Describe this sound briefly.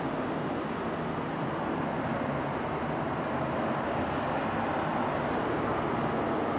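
Steady hiss of rain and traffic noise on a wet highway, even throughout with no distinct single event.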